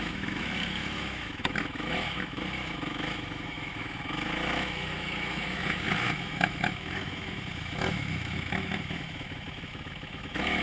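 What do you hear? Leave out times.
Dirt bike engine running under load as it is ridden over a rough forest trail, the revs rising and falling, with clattering knocks as the bike jolts over bumps.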